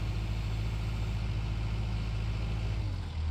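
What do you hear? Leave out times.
Takeuchi TL10V2 compact track loader's diesel engine idling steadily.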